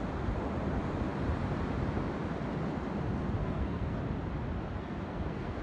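Steady wash of North Sea surf breaking on a sandy beach, with wind noise on the microphone.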